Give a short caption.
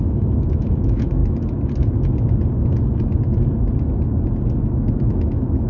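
Car driving, heard from inside the cabin: a steady low road-and-engine rumble with scattered creaks and clicks.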